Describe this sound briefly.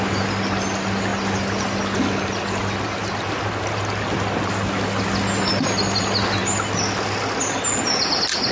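Shallow river water flowing steadily over the riverbed.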